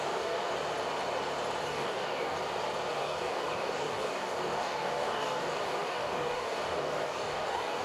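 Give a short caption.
Tractor engine running steadily with a dense mechanical drone, heard from inside the cab.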